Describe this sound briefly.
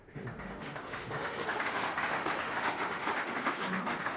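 Audience applauding.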